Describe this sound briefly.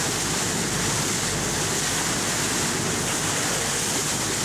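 Steady, loud rush of water along the hull of a moving boat as it pushes its bow wave.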